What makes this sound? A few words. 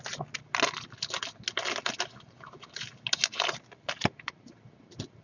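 handling noise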